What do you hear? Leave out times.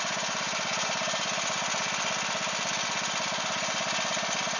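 Iseki five-row rice transplanter's engine running steadily.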